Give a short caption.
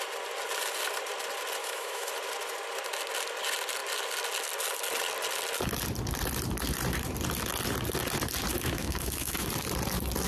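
Clear plastic zip-top storage bags crinkling and crackling in quick irregular bursts as folded clothes are packed into them and pressed flat by hand.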